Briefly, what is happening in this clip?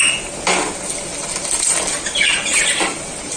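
Thin horse gram rasam ladled up with a steel ladle and poured back into a boiling pan.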